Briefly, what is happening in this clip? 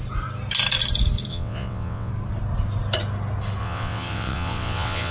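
Sharp metal clinks and ticks from a screwdriver and brake pads being worked against a car's brake caliper bracket.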